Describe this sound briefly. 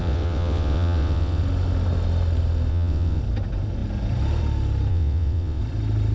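BMW R1200GS flat-twin boxer engine running under way, with wind rushing past the windshield-mounted microphone.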